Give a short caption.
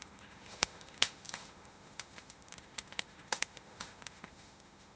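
Small wood campfire crackling, with irregular sharp pops and snaps.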